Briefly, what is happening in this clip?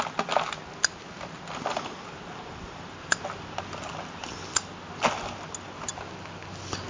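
Dead, rotted roots and old fine potting substrate being pulled and snapped off a Cattleya orchid's root ball by hand, giving irregular dry crackles, snaps and rustling, with crumbs of substrate dropping onto the bench.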